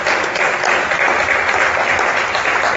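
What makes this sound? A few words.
applause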